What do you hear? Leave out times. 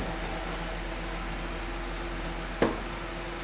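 Metal baking trays being pulled out of a stainless-steel deck oven over a steady machine hum.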